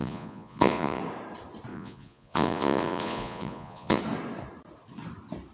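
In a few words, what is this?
tennis ball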